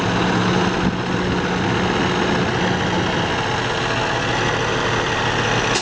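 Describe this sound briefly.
Cummins ISX diesel engine of a Kenworth T800 idling steadily with the hood tilted open.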